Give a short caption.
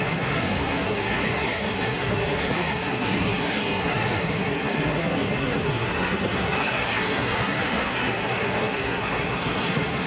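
Double-stack intermodal container train passing at steady speed: a continuous rolling noise of steel wheels on the rails, with thin high wheel squeals that come and go.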